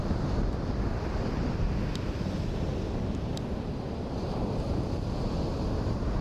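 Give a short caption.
Strong wind buffeting the microphone over the steady rush of waves breaking on the shore, with a few faint clicks.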